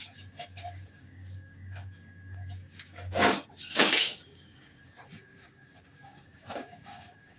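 A few short knocks and clinks of hard objects being handled, the loudest two about three and three and a half seconds in, with a faint steady high whine underneath.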